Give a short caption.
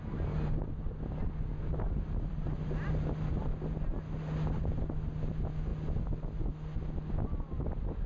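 Wind buffeting the microphone over the steady low drone of a small boat's outboard motor under way, with water noise along the hull.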